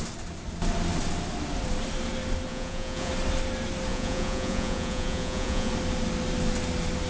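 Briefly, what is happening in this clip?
Inside a 2012 Nova LFS city bus on the move: steady engine rumble and road noise from tyres on a wet street.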